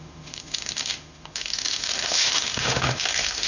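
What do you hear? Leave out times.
Foil wrapper of a Panini Adrenalyn XL trading card pack being crinkled and torn open by hand, in two long bouts of crackling.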